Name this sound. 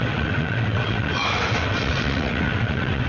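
breathing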